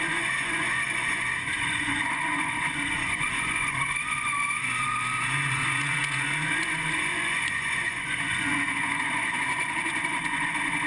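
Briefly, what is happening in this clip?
Winged dirt late model race car's V8 engine heard from inside the cockpit, running continuously with its pitch rising and falling as the throttle changes.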